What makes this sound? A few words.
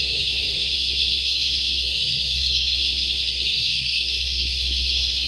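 insects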